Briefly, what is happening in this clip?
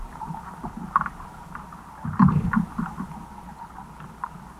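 Underwater sound picked up by a camera sitting on the lake bottom: faint scattered ticks and muffled low knocks.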